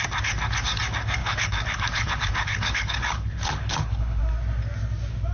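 A coin scratching the latex coating off a scratch-off lottery ticket in rapid, even back-and-forth strokes, which stop about three seconds in. Two sharp clicks follow.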